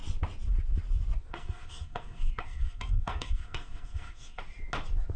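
Chalk writing on a chalkboard: an irregular run of short taps and scratches as a line of handwriting is written.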